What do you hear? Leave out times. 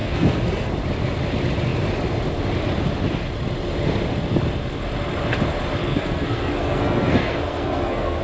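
A vehicle driving, with steady tyre rumble and wind noise.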